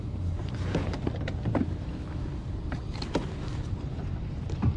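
Electric bow-mounted trolling motor on a kayak humming steadily, with several sharp clicks and knocks from fishing tackle being handled: a baitcasting reel and lure.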